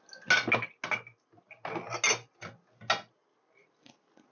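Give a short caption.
Dishes being washed by hand in a sink: water splashing and dripping.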